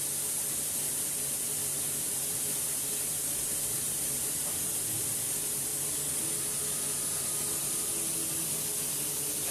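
Steady loud hiss of air from a Mecof Airone 165 CNC gantry milling machine, over a faint low hum. A faint motor whine joins it in the latter half as the machine's two-axis milling head swivels upright.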